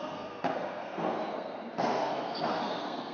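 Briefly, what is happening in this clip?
Crowd of spectators clapping and chattering.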